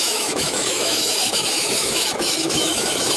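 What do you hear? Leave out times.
Wood lathe turning a cot leg while a hand chisel scrapes the spinning wood: a steady rasping hiss with a few short, sharper scratches.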